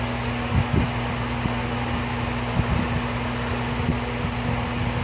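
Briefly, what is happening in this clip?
Steady hum of a running electric motor, such as a shop fan, with a few soft low knocks as the wooden bowl in the lathe chuck is handled.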